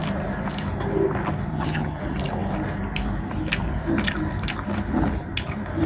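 A person chewing a mouthful of rice eaten by hand, with many short sharp mouth clicks; the loudest click comes about six seconds in.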